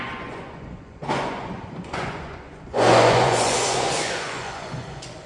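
Scraping noise of electrical conduit being dragged through a wall cavity toward a light-switch box: two short scrapes in the first two seconds, then a louder, longer one about three seconds in that fades away over a second and a half.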